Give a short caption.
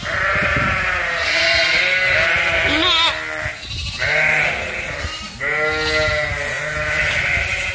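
A flock of sheep, ewes and young lambs, bleating over and over, with many calls overlapping one another throughout.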